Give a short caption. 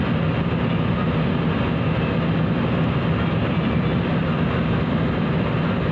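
Steady engine drone and tyre-road noise of a vehicle cruising at high speed, heard from inside the cabin.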